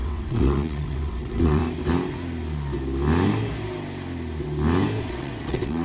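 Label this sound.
car engine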